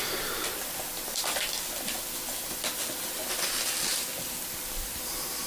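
Plastic shrink wrap being torn and peeled off a sealed box of trading cards: faint, scattered crinkles and crackles, with a slightly louder crackle about four and a half seconds in.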